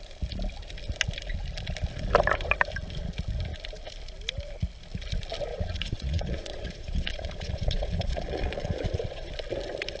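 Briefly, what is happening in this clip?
Muffled water noise heard through an action camera's waterproof housing held underwater: a low rumble of moving water against the housing, with many small clicks and a few sharp knocks.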